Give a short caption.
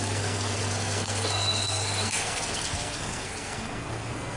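Dry fish curry sizzling in a non-stick pan on an induction cooktop, over the cooktop's steady low hum.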